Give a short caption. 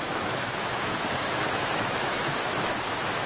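Water rushing and splashing down a shallow cascade over rock ledges. It is a steady, unbroken rush that keeps an even level throughout.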